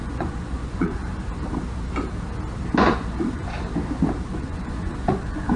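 Light scattered clicks and knocks of plastic cups and a plastic bowl being handled and drunk from, with one louder knock about two and a half seconds in.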